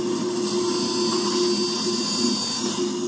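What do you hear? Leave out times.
Surgical dental handpiece with a bur drilling bone around an impacted lower third molar, a steady whine, together with the hiss of the surgical suction drawing up irrigation and bone debris.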